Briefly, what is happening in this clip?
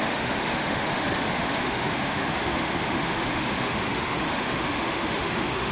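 A wide, low river waterfall spilling over a curved rock ledge into a deep pool: a steady rush of falling water.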